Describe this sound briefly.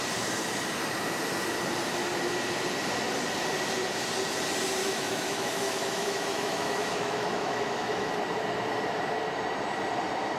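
E2 series Shinkansen train pulling out of the station and accelerating past: steady running noise with a whine that slowly rises in pitch as it gains speed.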